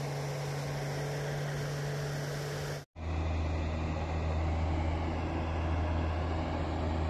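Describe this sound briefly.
Heavy engine of railway track machinery running steadily with an even low hum.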